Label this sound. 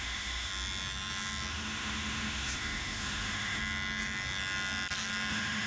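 hair clippers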